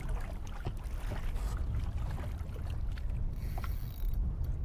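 Wind and choppy water slapping around a kayak, a steady low rumbling wash, with a few light clicks and knocks scattered through it and a short hiss about three and a half seconds in.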